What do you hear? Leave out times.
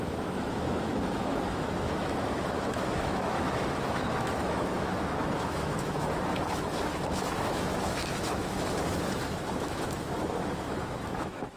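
Range Rover L322 engine working hard as the SUV climbs out of a rocky rut, tyres scrabbling on loose gravel and spraying stones, in a loud rumbling roar of noise with sharp stone knocks.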